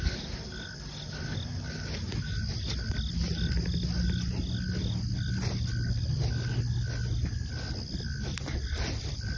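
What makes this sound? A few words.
insect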